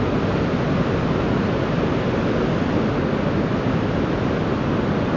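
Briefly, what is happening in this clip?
Steady roar of breaking surf heard from the shore, an even wash of noise with no distinct single waves.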